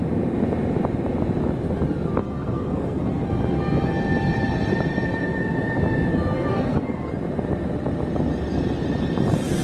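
Steady road and engine rumble heard inside a moving car's cabin. A faint high tone comes in over it in the middle seconds.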